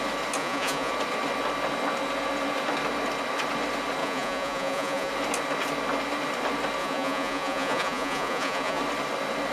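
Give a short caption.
Konica Minolta magicolor colour laser multifunction printer running a double-sided print job: a steady mechanical hum with several held whining tones and occasional light clicks as the sheets are duplexed inside the machine.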